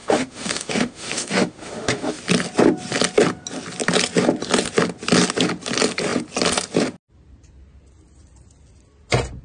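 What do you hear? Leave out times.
Hands squeezing and kneading slime.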